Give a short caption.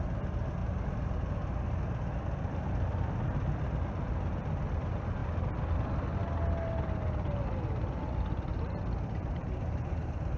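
Engine of a vintage open touring car running as it drives slowly past, over a steady low rumble of vehicle noise.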